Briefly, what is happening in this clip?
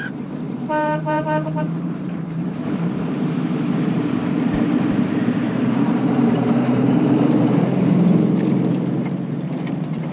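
A vehicle horn tooting in a quick series of short blasts.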